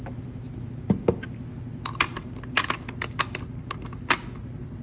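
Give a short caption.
A few light clinks and taps of a metal spoon against a glass serving dish while chicken salad is scooped out, in two short clusters, over a steady low hum.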